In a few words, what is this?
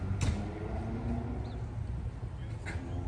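vehicle engine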